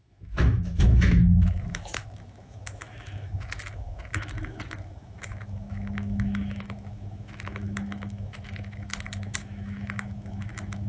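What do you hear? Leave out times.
Budgie cracking and husking seeds in a metal bowl: many small irregular clicks and crunches from its beak, over a low steady hum.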